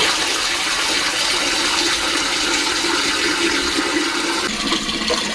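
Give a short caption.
Tap water running hard into a large stainless-steel pot while meat is rinsed in it by hand.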